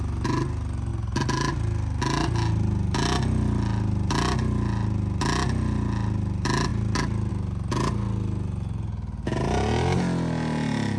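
Royal Enfield Bullet single-cylinder engine idling unevenly, with a sharp crack from the exhaust about once a second: the engine is missing, which the owner puts down to low fuel or a fault in the exhaust-popping ('crackers') setup. Near the end it revs up as the bike pulls away.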